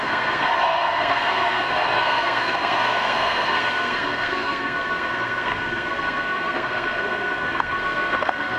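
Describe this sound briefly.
Metal lathe running steadily with its chuck spinning while a small steel part is machined: an even machine whine with several steady tones.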